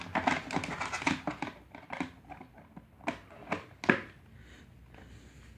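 Plastic battery cover in the base of a box fan being handled: a quick run of clicks and rattles, then four single sharp clicks spread over the next couple of seconds.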